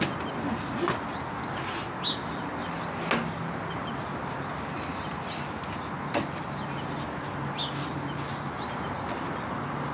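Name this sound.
birds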